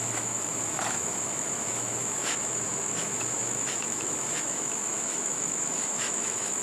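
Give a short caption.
Steady high-pitched chorus of crickets.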